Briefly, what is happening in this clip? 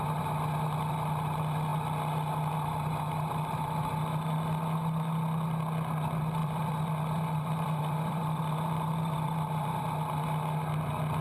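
Motorcycle engine running at a steady speed under wind noise, heard from a camera mounted on the moving bike.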